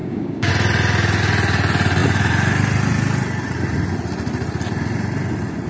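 Small motorcycle's engine running as the bike rides off. It comes in abruptly about half a second in and grows fainter over the last few seconds as it pulls away.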